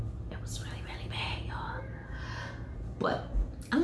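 A pause in talk: a woman breathes softly, then makes a short vocal sound about three seconds in, over a low steady hum.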